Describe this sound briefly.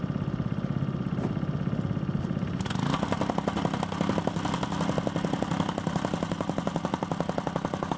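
Tamping rammer with a Honda GX100 four-stroke single-cylinder engine running.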